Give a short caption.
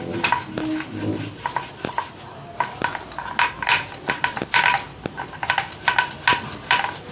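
Hands rolling rice-flour dough into thin ropes on a wooden board: irregular light taps and clicks against the board, some in quick runs.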